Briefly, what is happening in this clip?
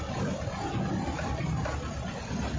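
Dump truck's engine running inside the cab as it drives slowly over a rough dirt track.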